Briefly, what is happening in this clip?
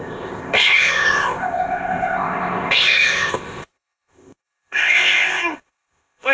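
Domestic cat meowing over and over.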